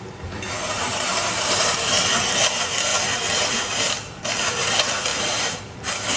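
Hand-crank spiralizer cutting a carrot into spirals: a steady rasping of blade and crank that starts about half a second in, with two brief pauses in the second half.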